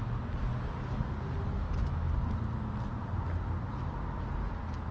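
Steady low rumble of passing street traffic.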